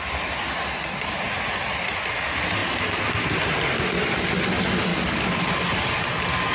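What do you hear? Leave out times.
OO gauge model InterCity 125 train running past on layout track, its motor humming and wheels clicking over rail joints. It grows louder as it nears.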